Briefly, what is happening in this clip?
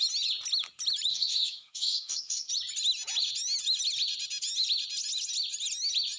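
Dense, continuous chirping and twittering of many small birds, with a few short breaks and a few faint soft knocks.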